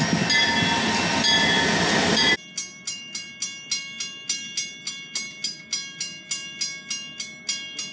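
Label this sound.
crossing bell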